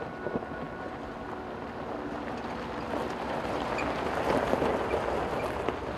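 Jeep Wranglers driving past on a gravel road: engine and tyres crunching on gravel grow louder to a peak about four and a half seconds in as the lead Jeep passes close, then ease off.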